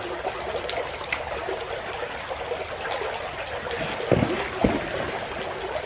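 Small rocky creek running steadily, water trickling over stones.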